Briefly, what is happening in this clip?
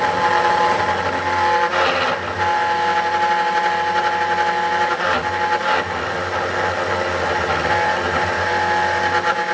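The spindle motor of a CNC 3018 Pro Max desktop router whines steadily as a 30-degree V-bit engraves isolation tracks about 0.2 mm deep in a copper-clad circuit board. The pitch shifts briefly a few times.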